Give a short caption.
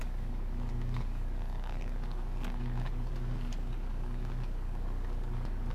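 Electrical arcing on high-tension lines at a power substation: a loud, low mains buzz that swells and eases, with scattered sharp crackles and snaps from an ongoing fault arc.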